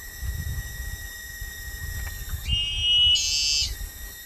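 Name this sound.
animal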